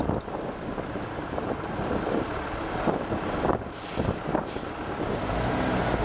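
Lorry engine running as the truck crawls past through snow, getting louder as it draws close, with wind on the microphone. A brief high hiss comes about three and a half seconds in.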